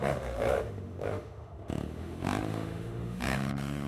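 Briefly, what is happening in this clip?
Dirt bike engine revving up and down on a steep trail climb.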